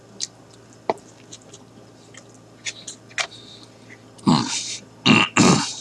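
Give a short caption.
A man's mouth while chewing a bite of burger.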